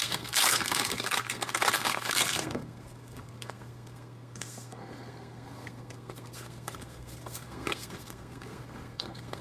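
Foil Pokémon trading-card booster pack wrapper being torn open and crinkled, stopping about two and a half seconds in. After that only faint, scattered clicks of the cards being handled.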